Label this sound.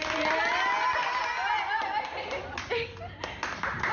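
clapping crowd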